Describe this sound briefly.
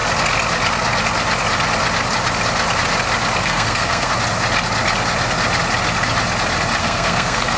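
New Holland 8080 combine harvester and John Deere 4440 tractor running side by side while the combine unloads grain into the tractor's trailer.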